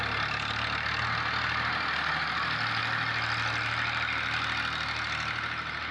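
Tractor diesel engine running steadily as it pulls a tine cultivator across the field, growing fainter near the end as it moves away.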